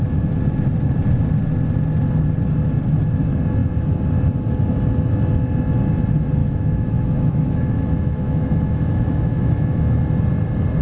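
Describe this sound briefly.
Cabin noise of a Boeing 777-300ER's GE90-115B engines at takeoff power through the takeoff roll and initial climb: a loud, steady rush with a deep rumble and a few steady whining tones above it. Heard from inside the cabin.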